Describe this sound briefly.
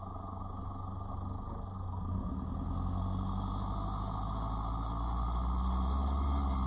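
Off-road four-wheel-drive vehicle's engine running as it drives, steady and loud, its pitch rising and falling with the throttle.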